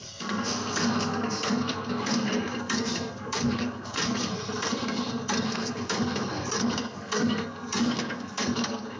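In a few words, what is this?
packing machine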